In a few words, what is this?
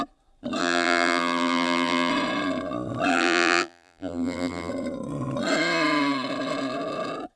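boar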